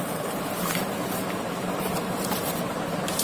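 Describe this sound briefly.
Tissue paper and a plastic sheet handled on a tabletop: scattered rustles and light clicks over steady background noise.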